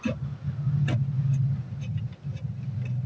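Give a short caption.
A few faint clicks and taps from wires and parts being handled on an amplifier chassis, over a faint low hum.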